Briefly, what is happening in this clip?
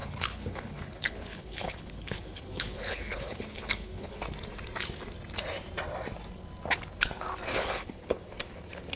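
Close-miked chewing and wet mouth clicks of someone eating rice with black-eyed pea curry by hand.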